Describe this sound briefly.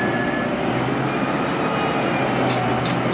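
BearCat chip spreader's diesel engine running steadily as the machine works along the road.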